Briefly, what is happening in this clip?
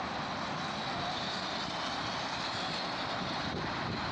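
Boeing 777-300ER's GE90 turbofan jet engines during landing and rollout, a steady broad rush of jet noise.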